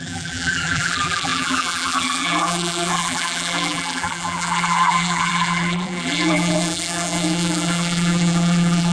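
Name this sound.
drift car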